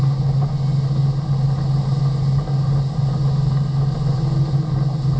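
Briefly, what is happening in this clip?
Motorboat engine running steadily at speed, a constant low drone, over the rumbling rush of wind and water as the boat planes.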